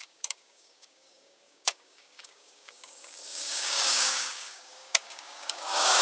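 A few light clicks of handling, then steel flat bar scraping and rubbing against the die of a hand-operated iron bender, twice: a softer scrape a little after the middle, and a louder grinding scrape with a squeak in it near the end as the bar is bent.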